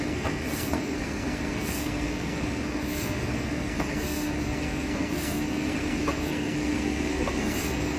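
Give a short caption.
Hand pump inflating a stand-up paddle board.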